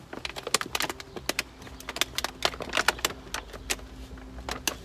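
Rigid clear plastic blister packaging of a paintbrush set being handled and pried open: a steady run of small crackles and clicks, cutting off suddenly just before the end.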